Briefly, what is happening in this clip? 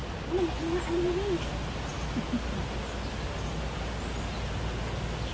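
Steady rush of a rocky mountain stream and waterfall.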